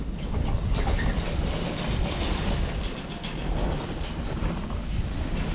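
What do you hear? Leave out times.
Doppelmayr detachable chairlift with DS grips, heard from a riding chair: a steady low rumble with wind on the microphone.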